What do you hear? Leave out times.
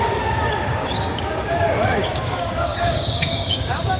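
Live basketball play in a large gym: a basketball bouncing on the hardwood floor as players dribble, short sneaker squeaks on the court, and indistinct voices of players and spectators.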